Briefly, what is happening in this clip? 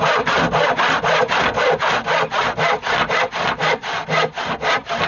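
Hand saw cutting through a wooden plank in quick, even back-and-forth strokes.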